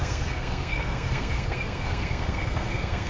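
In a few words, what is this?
animal chirp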